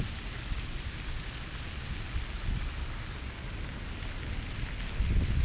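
Ground-level plaza fountain jets spraying and splashing onto wet paving: a steady hiss of falling water. Wind buffets the microphone briefly at the start and again, louder, from about five seconds in.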